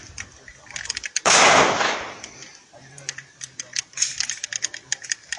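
A single shot from an IMI Desert Eagle pistol about one and a half seconds in, with a long echoing decay. It is followed by a run of metallic clicks as the pistol is handled: a light, limp grip let the pistol flip up, and it jammed.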